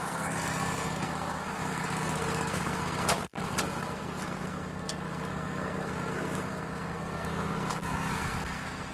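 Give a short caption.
Wood-Mizer LT15GO sawmill's engine running steadily without cutting.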